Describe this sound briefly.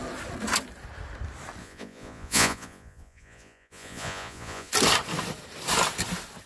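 Footsteps crunching in snow with irregular sharp knocks and scrapes as a person moves about and handles an aluminium ladder against a snow-covered roof edge.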